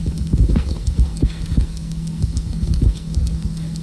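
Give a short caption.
A dog working a rubber wobble treat toy on a tile floor.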